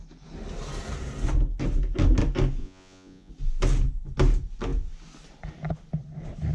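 An old wooden door being pushed open: a scraping stretch, then a series of sharp knocks and thuds, with a steady low rumble underneath.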